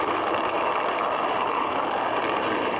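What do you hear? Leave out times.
Model train running along the track, heard from on board the coach: a steady rolling rumble of wheels and running gear.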